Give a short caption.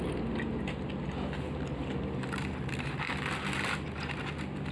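Close-up eating of crispy fried chicken by hand: repeated crunching bites and chewing of the crisp coating, in short irregular snaps, over a steady low hum.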